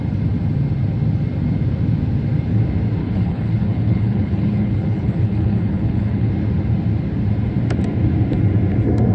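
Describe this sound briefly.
Steady low rumble of a moving vehicle.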